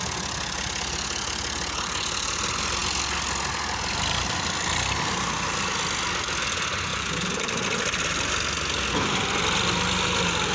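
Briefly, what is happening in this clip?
Farm tractor's engine running as it drives the hydraulics that tip a loaded trailer, raising the bed to dump sand.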